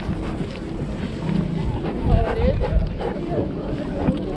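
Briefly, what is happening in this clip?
Rubbing and knocking from a dog-mounted camera.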